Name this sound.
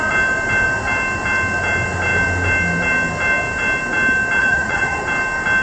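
crossing bell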